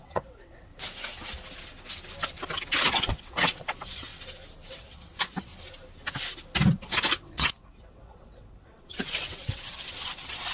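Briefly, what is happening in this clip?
A hand in a thin plastic glove mixing and squeezing wet seasoned seaweed and cucumber (miyeok-chomuchim) in a stainless steel bowl: a steady, crackly, squelching rustle full of small clicks through most of the stretch.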